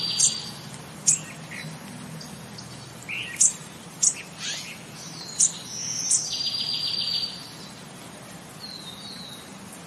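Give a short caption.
Bird calls repeating.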